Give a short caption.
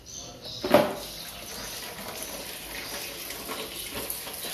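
Knocks and clatter of plastic water-purifier parts being handled.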